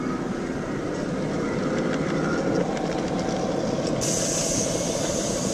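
Ridden miniature railway train, hauled by a model Class 66 locomotive, running past on its track: a steady rumble with a motor hum and light rail clicks. About three and a half seconds in, a loud high hiss starts and carries on.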